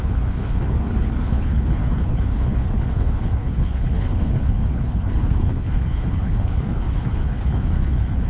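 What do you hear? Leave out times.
Riding sound of a 2022 Honda Grom, its 125 cc single-cylinder engine running at a steady pace under a heavy, even rush of wind on the camera microphone.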